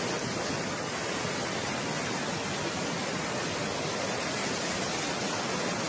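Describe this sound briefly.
Flash-flood torrent of muddy water rushing past.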